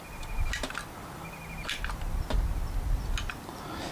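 A handful of sharp, irregular clicks from a caulk gun being squeezed to dispense construction adhesive, the loudest about two seconds in.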